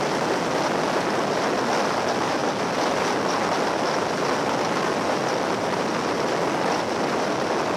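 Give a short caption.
Steady rush of wind and road noise on board a Yamaha XT1200Z Super Ténéré motorcycle riding at speed.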